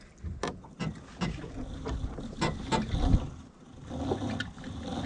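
Water sloshing and lapping against a Sunfish sailboat's hull as it is walked through shallow water, with irregular knocks and taps on the hull.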